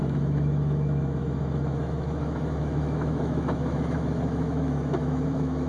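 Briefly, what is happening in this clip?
Off-road 4x4 engine running steadily during slow rock crawling, with a few short sharp clicks.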